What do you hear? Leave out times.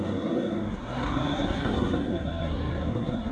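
Dirt bike engine running at low trail speed, heard from on the moving bike.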